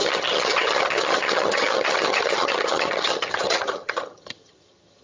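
Applause: many hands clapping, dying away about four seconds in.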